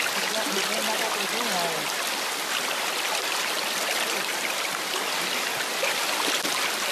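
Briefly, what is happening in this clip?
Kenai River current rushing steadily, an even wash of moving water.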